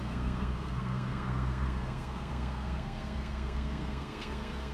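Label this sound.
motor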